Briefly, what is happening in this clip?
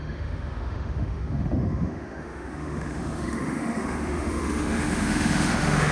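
Low-flying crop-spraying helicopter approaching.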